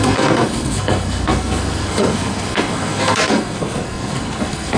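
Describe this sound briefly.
Irregular clicks and knocks of plastic scooter body panels being handled and fitted while screws are set into the top of the front hood. There are about a dozen.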